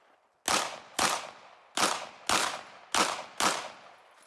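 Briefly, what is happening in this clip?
Smith & Wesson M&P 2.0 pistol fired in quick succession, twelve shots in all. Two shots come.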